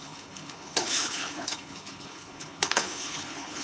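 Steel ladle stirring a pot of simmering dumplings in an aluminium pan, clinking against the pot about a second in and again about three seconds in, with a brief scrape after each.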